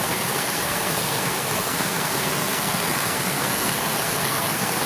種瓜坑溪, 埔里鎮 Nantou County - the river
Sound of water
Zoom H2n MS+XY
Puli Township, Nantou County, Taiwan, June 2016